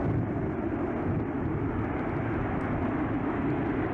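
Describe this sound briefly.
Boeing C-17A Globemaster III's four Pratt & Whitney F117 turbofan engines at approach power during landing, a loud, steady jet rush. A faint whine climbs slowly in pitch as the aircraft draws nearer.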